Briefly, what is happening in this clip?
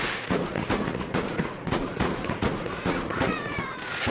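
Fireworks going off in quick succession: many sharp bangs and crackles.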